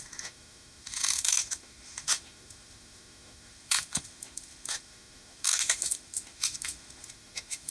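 Small scissors snipping the end of a paper strip to cut a fishtail notch: several faint, short snips with pauses between them.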